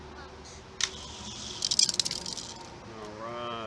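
Hot Wheels-style die-cast toy cars released at the starting gate with a sharp click, then clattering and rattling loudly on the orange plastic drag track as they reach the finish about two seconds in. A person's voice follows near the end.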